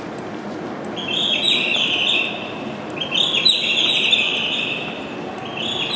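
E2 series Shinkansen train pulling slowly into the platform over a low steady rumble. Three high-pitched squeals come from it, each about one to two seconds long, the second the loudest, as it slows to a stop.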